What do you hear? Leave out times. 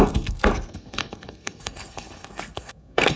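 Close-miked food-preparation sounds, clean of talk.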